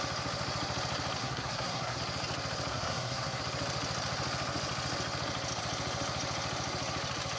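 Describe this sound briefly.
Kentavr MB 1010DE-6 walk-behind tractor's single-cylinder diesel engine running steadily while driving a belt-driven shaker potato digger along a row.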